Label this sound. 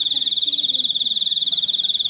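animal call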